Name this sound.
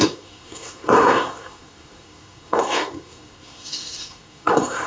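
kitchen utensils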